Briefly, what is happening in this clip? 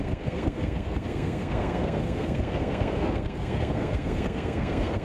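Steady, loud wind rush and buffeting over a camera mounted on the outside of a moving car's hood, mixed with road and tyre noise at driving speed.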